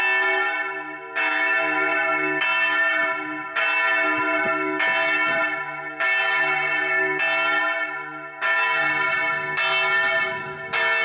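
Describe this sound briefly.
The major church bell, a Marinelli bell cast in 1876 and tuned to a slightly sharp E, rung alone in the Italian 'distesa' festive swinging peal.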